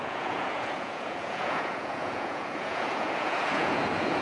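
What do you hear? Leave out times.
Turbulent river water of a tidal bore rushing and churning in a steady wash of noise, with wind buffeting the microphone.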